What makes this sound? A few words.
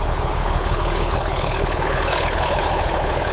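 diesel locomotive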